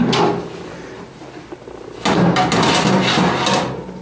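Oven door opened, then a metal baking tray clattering and scraping as it is pulled out of the oven: a burst of quick knocks about one and a half seconds in, lasting over a second.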